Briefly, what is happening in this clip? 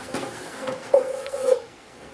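Wooden knocks and scraping as the steam box is opened and a hot, steamed rib strip is drawn out and handled.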